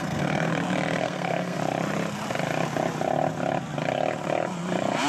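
ATV engine running, its note surging up and down in quick uneven pulses, then climbing in pitch near the end.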